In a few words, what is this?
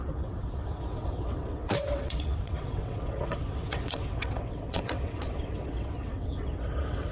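air rifle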